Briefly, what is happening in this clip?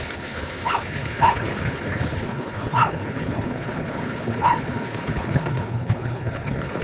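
Model train running on its track.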